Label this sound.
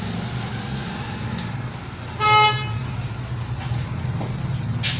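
vehicle horn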